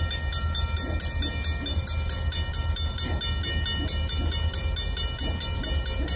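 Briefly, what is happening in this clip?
Railroad grade-crossing bell ringing in a rapid steady rhythm as the crossing signals activate, over the low rumble of an approaching train.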